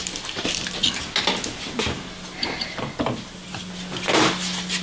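Footsteps and small knocks and clicks of things being handled, over a steady low hum, with one sharper knock about four seconds in.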